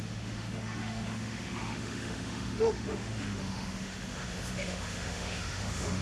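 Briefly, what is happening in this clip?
Jeep Wrangler Rubicon's 4.0-litre inline-six running at low revs with a steady hum as it crawls over dirt mounds, getting a little louder as it passes close.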